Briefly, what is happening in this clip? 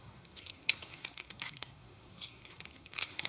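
Snap-off utility knife blade cutting and scraping into a bar of dry soap, shaving off flakes in irregular sharp crackles and scrapes.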